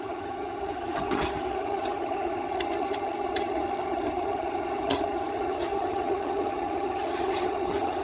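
Handheld magnetic induction heater running steadily as it heats a seized transmission bell-housing bolt: a constant whine over a fan-like whir. A single sharp click comes about five seconds in.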